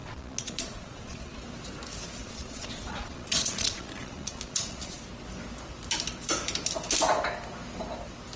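Scattered metallic clicks and clinks of a nylon ratchet tie-down strap being released: the ratchet buckle and its metal hook knocking as the strap is unhooked, one clink about seven seconds in ringing briefly.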